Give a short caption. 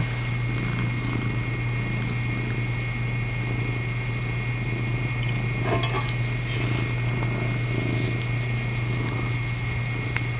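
Domestic cat purring steadily close by.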